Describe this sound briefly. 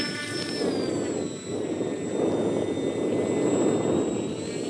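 Electric motors and propellers of radio-controlled models whining, their pitch stepping and gliding up and down with the throttle.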